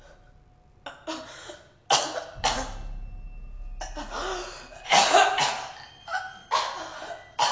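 A woman coughing, choking and gasping: about ten short, rasping bursts at irregular intervals, the loudest a little after five seconds in, over a low hum.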